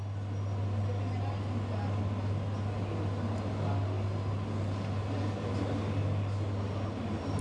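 A steady low hum under a constant rushing background noise, unchanging throughout.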